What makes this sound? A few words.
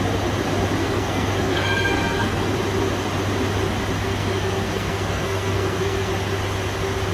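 tram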